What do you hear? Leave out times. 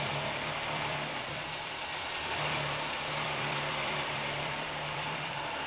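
Vertical milling machine running and cutting metal.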